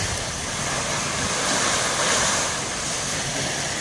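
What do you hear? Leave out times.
Small waves washing up on a sandy beach.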